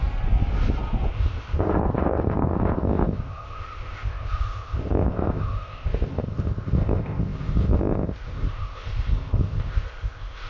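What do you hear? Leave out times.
A heavy-equipment backup alarm beeping, a single high tone repeated steadily, over a heavy low rumble of wind and walking on a helmet-mounted camera.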